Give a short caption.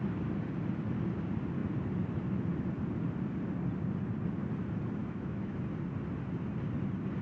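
Surf breaking on a sandy beach: a steady low roar with no distinct wave-by-wave surges.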